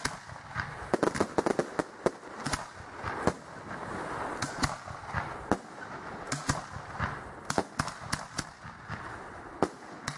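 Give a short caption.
Aerial fireworks bursting in quick, irregular succession, sharp bangs following one another with a constant crackle between them.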